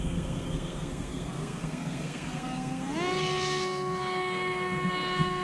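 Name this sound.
RC airplane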